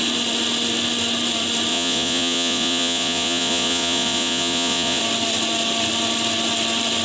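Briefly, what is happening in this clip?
Electric mixer grinder (Indian mixie) running steadily at full speed, grinding mint, coriander, pepper and fennel into a wet green masala paste; a constant motor hum with a high whine and the whirr of the blades through the paste.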